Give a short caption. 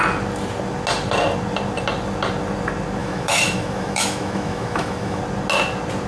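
Kitchen knife working on a plastic cutting board as banana slices are pushed off into a bowl.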